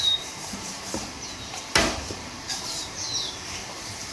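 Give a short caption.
Meat cleaver chopping roast chicken on a round wooden chopping board: clusters of quick, sharp chops, several strokes at a time with short pauses between. Small birds chirp now and then behind the chopping.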